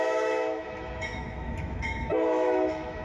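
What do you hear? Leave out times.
Norfolk Southern freight train's diesel locomotive sounding its air horn in four blasts.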